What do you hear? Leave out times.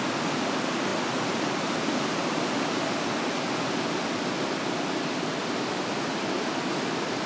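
Steady rush of water pouring over rocks and deadfall in a creek running at high water.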